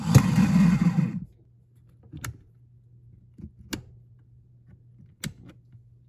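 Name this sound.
starter motor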